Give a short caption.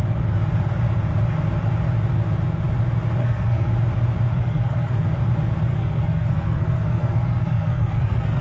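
A steady low hum made of several held tones.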